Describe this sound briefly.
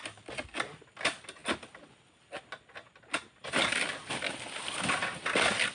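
Oil palm fronds being cut with a long-poled Camel King 111 sickle (sabit): irregular cracks and scrapes as the blade hacks and tugs at the frond bases.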